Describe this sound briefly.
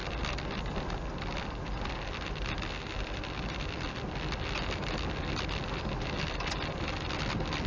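Car driving on an unsealed dirt road, heard from inside the cabin.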